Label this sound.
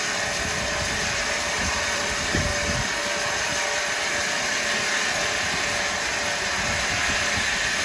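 wood saw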